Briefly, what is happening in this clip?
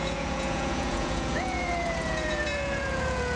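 Fire-truck siren winding down slowly after a quick wind-up.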